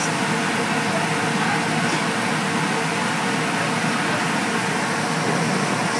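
The electric inflator blower of an inflatable bounce house running steadily, a constant rush of air with a low hum, heard from inside the inflatable.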